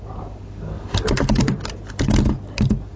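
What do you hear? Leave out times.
Typing on a computer keyboard: a run of quick, uneven keystrokes with short pauses.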